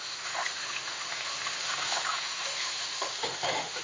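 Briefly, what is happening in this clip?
Hot oil sizzling and crackling steadily around pieces of egg-and-cornflour-coated fish, squid and prawn frying in a pan.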